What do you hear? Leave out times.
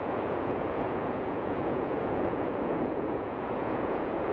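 Erupting volcanic vent on La Palma making a loud, steady rushing noise like a jet engine as lava fountains and gas jet from it.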